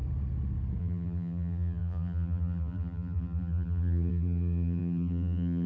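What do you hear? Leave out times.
Harley-Davidson V-Rod Muscle's V-twin running through Vance & Hines slip-on mufflers with the catalytic converters removed.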